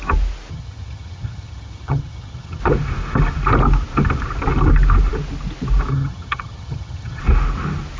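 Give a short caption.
Irregular spells of knocks, bumps and rubbing on a plastic kayak's hull, with sharp clicks among them, quieter between the spells.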